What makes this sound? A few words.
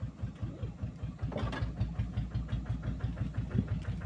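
motorcycle engine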